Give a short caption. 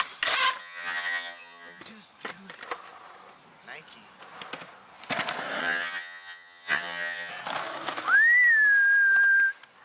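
Skateboard wheels rolling on concrete, with repeated sharp clacks of tail pops, board flips and landings.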